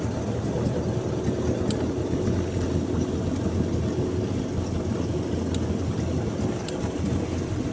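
Tow boat's engine running steadily at low idle, a constant low hum heard from aboard the boat.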